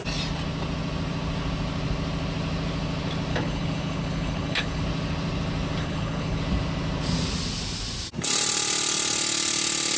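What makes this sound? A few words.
shop press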